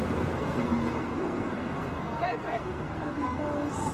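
Steady noise of road traffic passing close by on a busy city street, with faint voices about two and a half seconds in.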